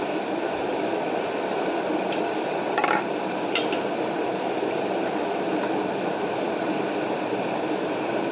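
Steady background hiss with a few light knocks about two and a half to three and a half seconds in, as a water bottle is set down.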